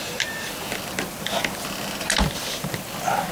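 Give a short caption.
Scattered sharp clicks and knocks of small plastic circuit-breaker casings and metal pliers being handled and set down on a wooden deck.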